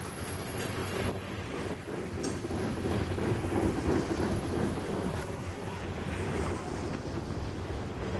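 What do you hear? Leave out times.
Freight train of tank cars rolling past close by: a steady rumble with steel wheels clattering over the rail joints.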